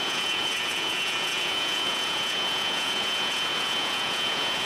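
Table saw running steadily with a high, even whine, used to trim the edge of a plywood disc round into a bandsaw wheel.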